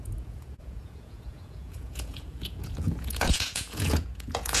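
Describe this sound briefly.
Fingers poking and squeezing a green glue slime packed with foam beads and googly eyes: scattered wet clicks, pops and crunches.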